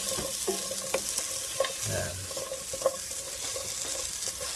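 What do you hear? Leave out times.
Sliced white onion rings sizzling in a non-stick pan.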